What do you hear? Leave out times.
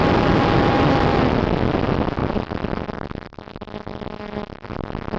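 Electric motor and propeller of a HobbyKing Bixler foam RC plane in flight: a steady whine under heavy wind rush on the airframe.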